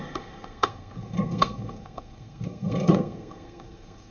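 Eyeshadow palette being handled and picked at to free the tape sealing it shut: a few sharp clicks with soft rustling between them.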